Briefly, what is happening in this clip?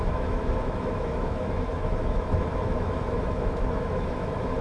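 Car being driven in the rain: a steady low rumble of engine and tyres on wet road.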